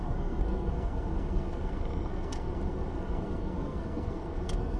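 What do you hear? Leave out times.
Steady low rumble of a car's engine and tyres on tarmac, heard from inside the cabin while driving, swelling slightly a couple of times, with a few faint clicks.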